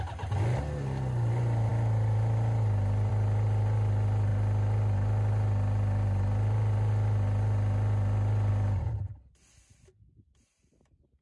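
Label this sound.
jet ski engine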